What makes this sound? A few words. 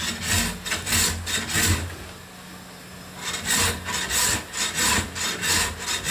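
wood rubbing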